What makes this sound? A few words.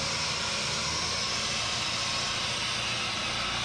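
car engine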